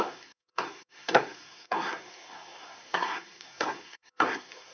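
Metal spatula scraping and knocking against a metal wok, about seven strokes, as garlic, curry leaves and whole dried red chillies are stirred in hot ghee for a tadka. A light sizzle of the frying runs underneath.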